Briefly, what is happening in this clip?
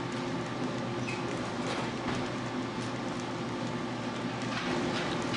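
Diedrich coffee roaster running with a steady motor and blower hum.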